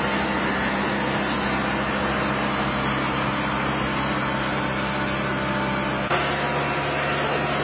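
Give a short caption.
Daikon radish harvesting machine running steadily: a constant engine note under the noise of its lifting belts and conveyor.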